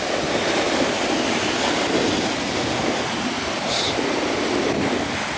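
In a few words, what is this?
ocean waves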